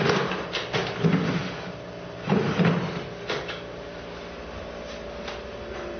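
A handful of knocks and bumps, from handling close to wooden furniture, in the first three seconds or so, then only a steady low hum.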